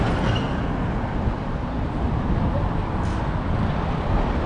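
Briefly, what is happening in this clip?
Steady street traffic noise heard from a moving bicycle.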